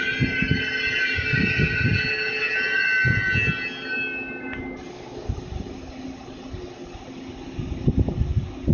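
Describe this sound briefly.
Taiwan Railways EMU800 electric commuter train squealing to a stop.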